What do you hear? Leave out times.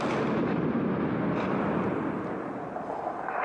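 Heavy weapons fire and explosions in a built-up area.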